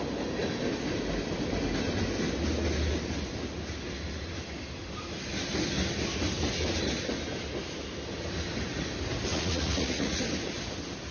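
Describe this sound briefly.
Freight train cars rolling past close by: a steady rumble of wheels on rail with repeated clickety-clack as the wheels cross rail joints.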